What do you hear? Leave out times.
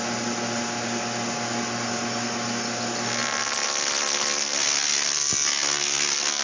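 Large dual resonant solid state Tesla coil (DRSSTC) firing, its arcs making a loud, steady, pitched electric buzz.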